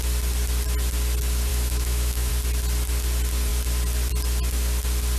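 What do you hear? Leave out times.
Steady electrical hum with faint crackling static, unchanging throughout.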